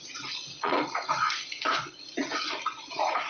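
Wooden spatula stirring and scraping chicken pieces through a thick masala in a hot non-stick pan: irregular, wet-sounding scrapes every third to half second, with the food sizzling as it fries.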